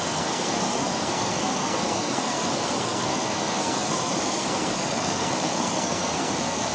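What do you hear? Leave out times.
Small waterfall pouring down a rock face into a pool: a steady rush of water.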